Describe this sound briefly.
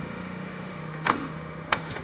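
Three sharp clicks late on, from a start attempt on a 2020 Harley-Davidson Fat Boy 114 whose battery is too weak to turn the engine over. A steady low hum runs underneath.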